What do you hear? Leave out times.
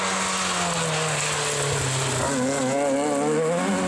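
Rally cars at full attack on a tarmac special stage, their engines revving hard up through the gears. The engine note drops and rises again many times as the drivers lift, brake and downshift for corners.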